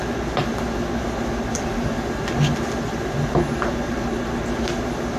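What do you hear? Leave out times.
Tarot cards being handled and laid down on a table.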